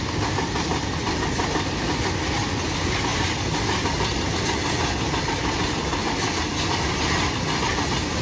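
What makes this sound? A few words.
freight train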